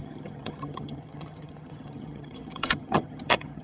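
Light metallic clinks and handling noise as the blade is taken off a Makita miter saw, with three sharp knocks about three seconds in.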